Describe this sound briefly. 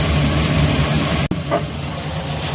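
Small flour-coated fish sizzling in a non-stick frying pan over a steady low hum.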